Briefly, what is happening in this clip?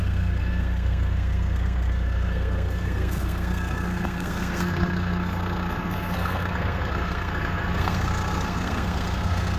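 Kia Bongo 3 truck engine idling steadily.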